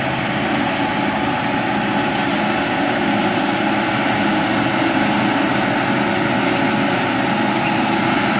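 John Deere farm tractor's diesel engine running steadily under load, driving a rear-mounted PTO shredder that chops through tall grass. Loud and continuous.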